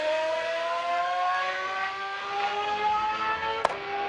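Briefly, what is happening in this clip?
Formula 1 race car engine running at high revs, climbing in pitch through several quick upshifts.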